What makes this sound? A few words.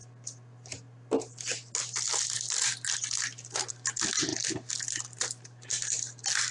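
card pack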